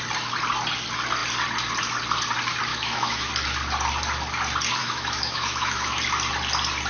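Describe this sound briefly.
Running water trickling and splashing steadily, a dense patter of small splashes.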